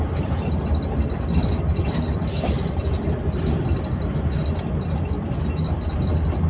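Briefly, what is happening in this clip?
Steady drone of an intercity bus's diesel engine and road noise inside the cabin, with a few short clicks and rattles.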